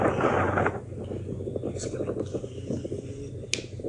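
A man talking, loudest in the first second and fainter after, over a steady low hum, with one sharp click near the end.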